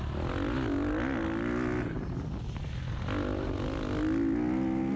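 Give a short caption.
KTM 250 SX-F single-cylinder four-stroke motocross engine being ridden hard on a dirt track.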